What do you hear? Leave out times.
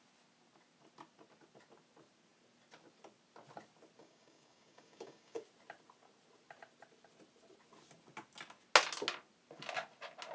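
Screwdriver turning out screws and hands handling the plastic motor housing of a table fan: light scattered clicks and scrapes.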